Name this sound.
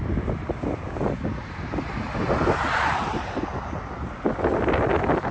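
wind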